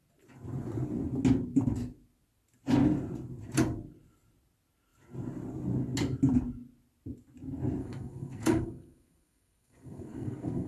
Sound effects > Objects / House appliances
DRWRMetl-Samsung Galaxy Smartphone File Cabinet, Slide Open, Close Nicholas Judy TDC
A file cabinet sliding opening and closing.